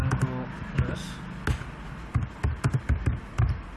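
Computer keyboard being typed on: irregular key clicks with a few harder strikes, the loudest about one and a half seconds in and again near the end.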